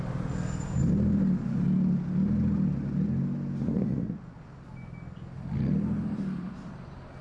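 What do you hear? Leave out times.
City street traffic: car engines running and passing.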